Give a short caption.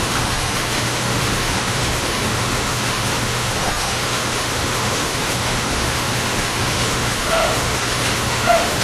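Steady rain falling, an even patter of raindrops.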